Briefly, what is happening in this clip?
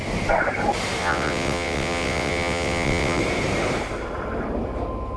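Self-serve car wash pressure wand spraying water.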